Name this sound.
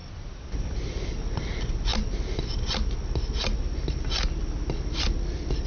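sugarcane peeling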